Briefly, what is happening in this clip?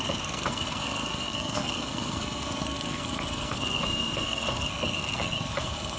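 Steady engine noise of idling street traffic.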